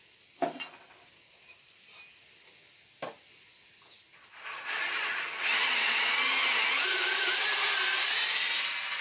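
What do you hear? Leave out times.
Cordless drill with a small twist bit boring into a wooden workbench leg: a short burst of drilling, a couple of sharp knocks.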